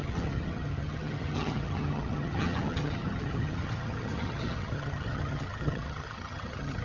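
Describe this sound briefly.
Ford Transit Custom van driven slowly out of the workshop, a low rumble of its running engine throughout.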